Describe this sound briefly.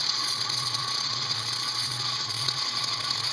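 MIG welder run at 65 amps off a modified sine wave inverter, welding a thin steel saw blade.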